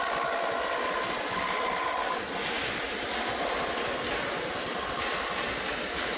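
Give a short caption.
4-axis CNC router's spindle and milling bit cutting EPS foam.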